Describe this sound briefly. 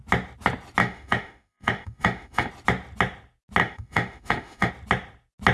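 Kitchen knife mincing raw seafood (squid) on a wooden cutting board.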